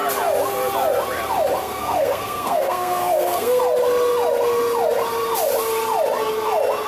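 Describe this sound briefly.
Fire truck sirens heard from inside the cab.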